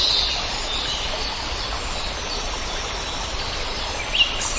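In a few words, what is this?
bird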